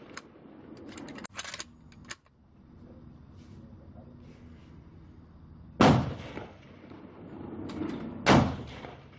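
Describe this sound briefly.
Bolt-action .308 Ruger Precision Rifle firing four shots.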